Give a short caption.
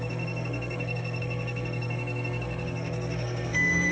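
Samsung microwave oven running with a steady electrical hum and a thin high whine.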